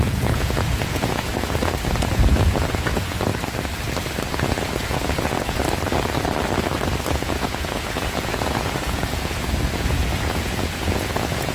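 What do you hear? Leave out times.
Heavy rain falling steadily, a dense hiss of drops pattering on surfaces.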